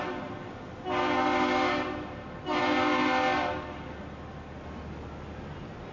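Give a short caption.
Captain's salute exchanged on air horns: the tug-barge Clyde S. VanEnkevort / Erie Trader sounds one long and two short blasts, and the Aerial Lift Bridge's horn answers with one long and two short.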